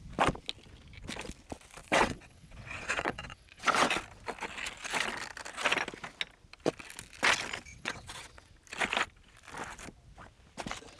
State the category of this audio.
Soundscapes > Other